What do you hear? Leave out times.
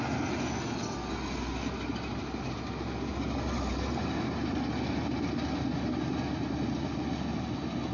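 Heavy diesel earthmoving machinery running steadily under load.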